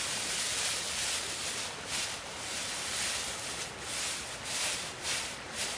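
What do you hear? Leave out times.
Dry grass rustling and crackling as handfuls are dropped and spread by hand over a lattice of thin bamboo strips, in uneven crackly swells.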